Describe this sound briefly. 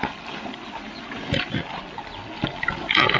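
Irregular knocks and scrapes of a utensil stirring pork in a large cooking pan.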